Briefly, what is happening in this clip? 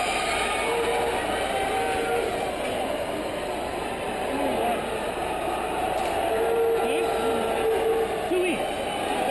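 Crowd of spectators in a large gymnasium at an indoor track meet, a steady din of many voices with shouts and cheers.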